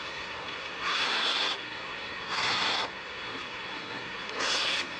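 Three short, breathy mouth sounds, about a second and a half apart, from a person taking hot hot-pot food (pork shabu-shabu in broth), over a steady rushing background hiss.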